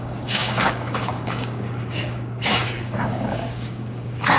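Two pit bulls play-fighting: three short noisy bursts of huffing and scuffling, about two seconds apart, over a steady low hum.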